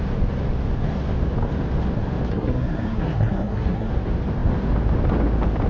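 Rushing wind and the steady rumble of a moving express train, heard at an open coach door, with a few faint wheel clacks near the end.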